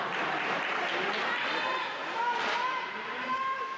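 Indistinct shouting and chatter from spectators and players in an ice hockey rink during play, over the noise of skates on the ice, with a few sharp clacks of sticks and puck.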